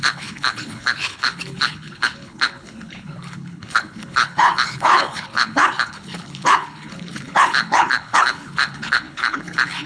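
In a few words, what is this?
dog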